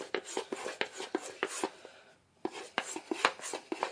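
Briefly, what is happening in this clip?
Dovo straight razor being stropped on the green-pasted side of a balsa strop: a quick run of light strokes and clicks.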